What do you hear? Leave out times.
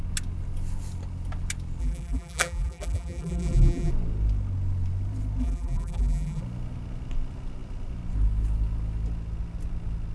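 Car engine running at low speed.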